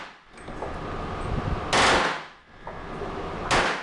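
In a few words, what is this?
pistol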